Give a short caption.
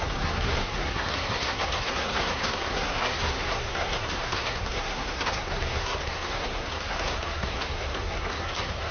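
Steady rain falling, a dense hiss of drops with many small pattering taps. A constant low rumble runs underneath.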